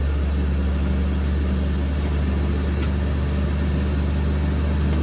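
Steady low engine drone and road noise heard from inside a vehicle cruising at an even speed on a highway, with a faint click about two and a half seconds in.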